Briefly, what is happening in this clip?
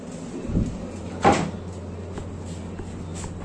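Three dull knocks or bangs, like a cupboard door shutting.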